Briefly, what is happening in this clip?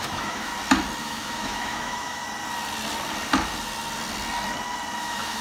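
Shark ION RV700 robot vacuum running across a tile floor, its motor giving a steady hum with a high held tone.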